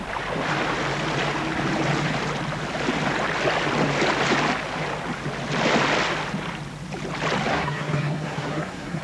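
Outdoor wind and sea noise at sea, a rushing hiss that swells and fades in several surges, over a steady low hum.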